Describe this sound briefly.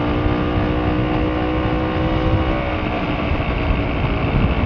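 VeloSoleX moped's small two-stroke engine running under way with a steady buzz.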